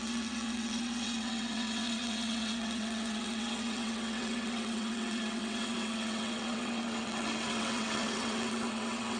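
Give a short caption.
The engine of a walk-behind double-drum roller running steadily at a constant speed while the machine is walked back and forth compacting soil.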